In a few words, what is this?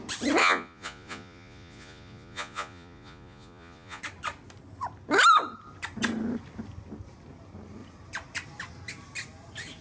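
puppy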